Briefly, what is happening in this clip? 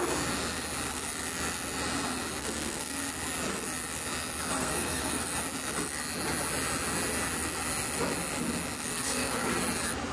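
Electric dog clippers with a #10 blade running steadily as they cut a Scottish Terrier's coat around the cheek and ear.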